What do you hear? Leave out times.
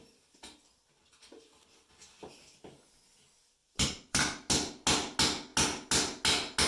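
Hand hammer tapping wall anchors through a wooden block into drywall: a few scattered taps.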